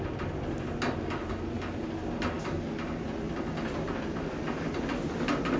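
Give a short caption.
1975 KONE inclined traction elevator cab running along its incline: a steady rumble with many clicks and rattles.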